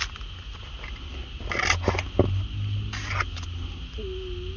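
Packaging being handled: a few short crinkling rustles of a small plastic bag and paper wrapping as the parts are picked up.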